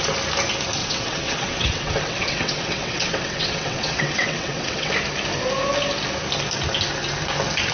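Chicken kofta balls deep-frying in a pan of hot oil: a steady sizzle with many small crackles.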